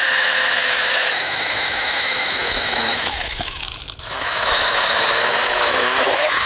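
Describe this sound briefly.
Small cordless pruning saw cutting into the split, borer-hollowed black locust trunk.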